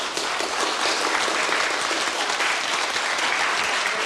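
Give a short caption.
Audience applauding.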